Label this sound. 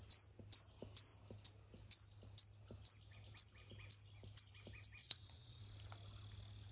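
squirrel call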